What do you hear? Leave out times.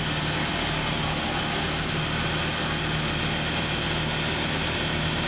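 A vehicle's engine running steadily with a constant low drone, heard from inside the vehicle, over an even hiss of rain and wet road.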